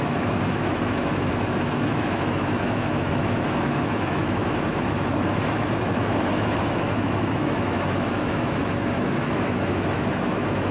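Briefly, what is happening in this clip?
Diesel locomotive running at speed, heard from inside its cab, with the steady noise of wheels on the rails.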